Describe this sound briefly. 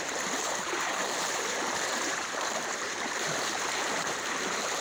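Floodwater flowing steadily in a strong current through a street, with splashing from legs wading through it.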